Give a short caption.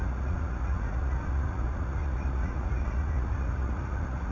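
Steady road and engine noise heard from inside a car's cabin while it drives at highway speed. It is an even, unbroken noise, heaviest in the low end.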